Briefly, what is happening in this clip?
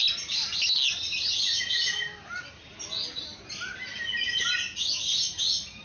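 Parrots in an aviary calling in repeated bursts of short, high chirps and squawks.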